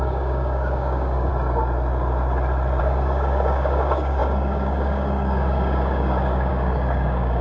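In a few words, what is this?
loader engine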